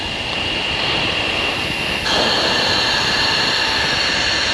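F-16 cockpit noise in flight: a steady rush of jet engine and airflow with a high whine, which steps up in level about two seconds in.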